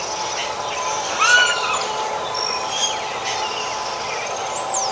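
Outdoor background noise with scattered bird calls: a short arched call about one and a half seconds in and two high, falling whistles near the end.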